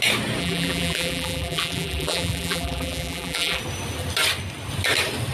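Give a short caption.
Spatula knocking and scraping against a thin aluminium wok while rice is stir-fried with egg and peas, over a faint sizzle.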